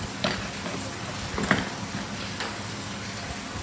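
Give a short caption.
Pencils working on paper on a tabletop: a steady soft hiss with scattered light taps and clicks.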